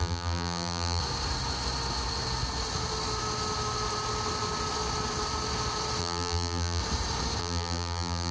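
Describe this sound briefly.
Kids' quad converted to a chain-driven 36 V electric motor, riding on pavement: a steady motor whine over rumbling tyre and wind noise.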